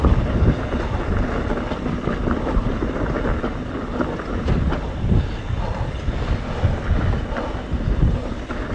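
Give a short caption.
Wind buffeting an action camera's microphone as a mountain bike rides fast down rough singletrack, over a continuous rumble with scattered knocks and rattles from the bike on the trail.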